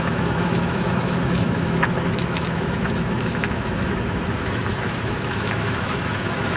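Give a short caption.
Steady rushing noise of wind over a helmet-mounted microphone and wheels rolling on pavement while riding, with a low steady engine hum from a pickup truck just ahead and a few faint ticks.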